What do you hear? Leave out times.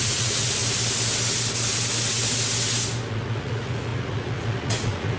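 Gravity-feed paint spray gun hissing steadily as it lays the third coat of white waterborne two-part polyurethane topcoat on an aircraft wing.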